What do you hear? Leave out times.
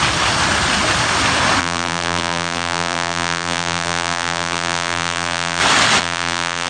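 Water splashing from fountain jets falling into a pool.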